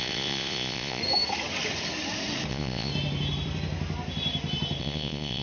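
Roadside street noise of traffic. About two seconds in, a motor close by starts a steady low hum that pulses quickly, like an engine idling.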